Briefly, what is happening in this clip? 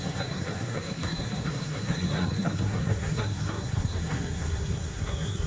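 KDK 15WUE window-mount exhaust fan running steadily: a low motor hum and rush of air from the blades, with light rapid clicking rattles.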